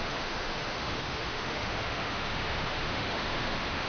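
Steady rush of a fast-flowing mountain river, an even roar of white water.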